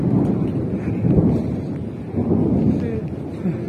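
Rolling thunder: a long, uneven low rumble that swells and fades, with rain falling.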